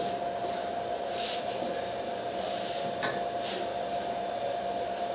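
Steady hum with a hiss behind it, with a few brief soft scrapes of a fork stirring flour in an aluminium pan.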